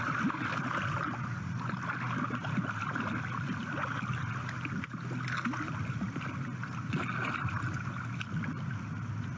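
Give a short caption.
Pond water churning and splashing as trout rise to take pellet food at the surface, under a steady rushing noise of water.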